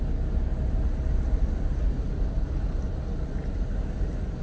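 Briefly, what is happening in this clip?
Car driving along a road: a steady low engine and road rumble.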